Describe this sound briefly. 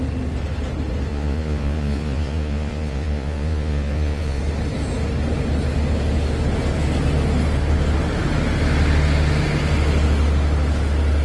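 Thai passenger train coaches rolling past a station platform: a steady low rumble of wheels and running gear on the rails, growing steadily louder.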